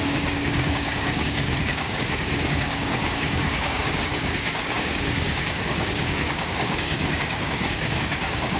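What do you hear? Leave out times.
Blue passenger coaches of an express train passing at speed: a loud, steady rush and rattle of wheels on the rails.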